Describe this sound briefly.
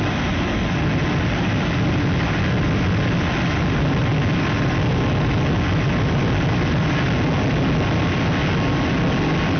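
Motorcycle engine running under way, mixed with heavy wind rush.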